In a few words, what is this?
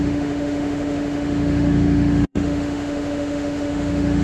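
machine hum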